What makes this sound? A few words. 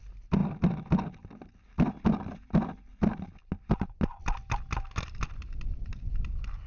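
paintball marker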